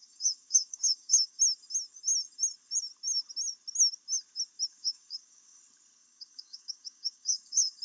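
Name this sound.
bird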